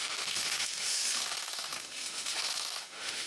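Dry grass and brush crackling and crunching as bodies push through it, in two spells with a softer stretch between, with quick runs of fine ticks mixed in.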